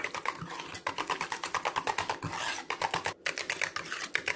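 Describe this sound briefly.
Stainless wire whisk beating thick batter in a metal saucepan.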